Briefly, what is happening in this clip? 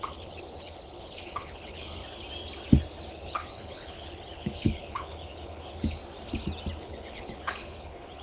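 Young wild hen turkey giving scattered single clucks, among several dull low thumps, the loudest sounds.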